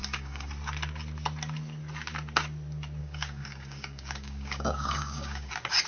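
A small cardboard cosmetics box and the product inside being handled and unpacked by hand, with scattered clicks, taps and crinkles. A steady low hum runs underneath and stops near the end.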